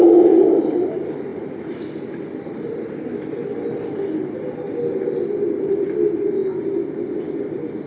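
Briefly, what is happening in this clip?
Rainforest ambience.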